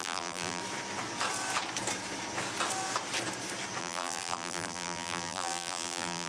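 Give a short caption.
DXDF500 powder sachet packaging machine running: continuous mechanical clatter and clicking over a steady hum.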